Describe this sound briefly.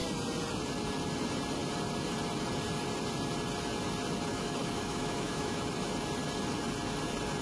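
Bosch cordless drill running steadily, spinning a brass case in an annealing cup, over the hiss of a brazing torch flame as the case neck is annealed.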